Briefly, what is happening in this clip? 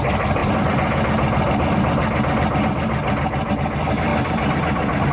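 6.5 L V8 diesel engine idling steadily just after a cold start, heard close at the tailpipe, with a fast, even clatter.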